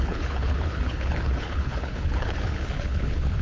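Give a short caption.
Steady rain falling, with a low rumble underneath throughout.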